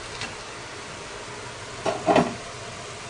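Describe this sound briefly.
A few sharp knocks and clatters over a steady low background hiss.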